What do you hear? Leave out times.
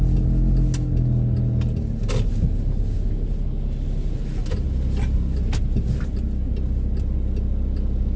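Car interior while driving on wet roads.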